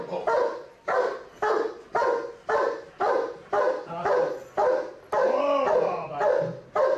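Giant schnauzer police dog barking repeatedly in a regular rhythm, about two barks a second.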